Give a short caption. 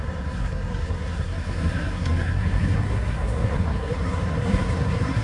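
EMD diesel road-switcher locomotive approaching and passing close by, its engine growing louder as it nears.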